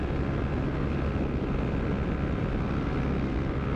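Honda CB 300F Twister's single-cylinder engine running steadily at high revs in sixth gear at about 170 km/h, slowly losing a little speed as the road climbs, under constant wind rush.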